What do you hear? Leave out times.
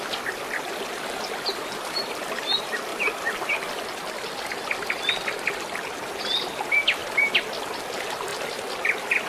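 Shallow river rushing and splashing over a stony bed in a steady, even rush of water.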